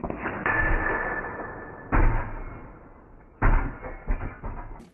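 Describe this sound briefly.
Air-rifle pellets striking a steel deer-shaped knockdown field target.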